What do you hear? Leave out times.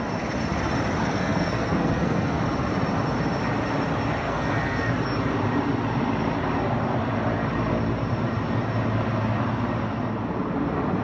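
Sikorsky S-64 Skycrane heavy-lift helicopter flying, a loud steady rotor and engine noise.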